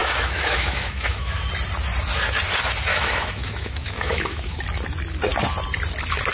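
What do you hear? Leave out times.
Live eels writhing and sliding in a mud-smeared metal bowl as muddy hands handle it: irregular soft wet sloshing and scraping.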